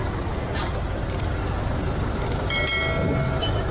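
Street-market and traffic noise with a steady low engine rumble, a few sharp clacks of goods and wood being handled, and a brief high-pitched tone that lasts about a second, starting near three seconds in.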